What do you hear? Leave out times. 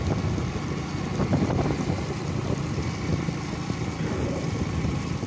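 A vehicle travelling along a wet road.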